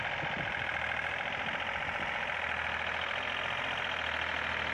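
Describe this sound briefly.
Iseki Sial 21 compact tractor's diesel engine running steadily as the tractor drives and pushes snow with its front loader bucket, with a steady high-pitched whine over the engine note.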